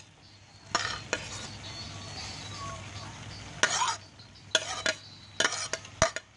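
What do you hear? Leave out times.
Metal spoon scraping chopped spring onions off a ceramic plate into a frying pan and stirring them into the vegetables. Irregular scrapes and a few sharp clinks of spoon on plate and pan sound over a faint sizzle.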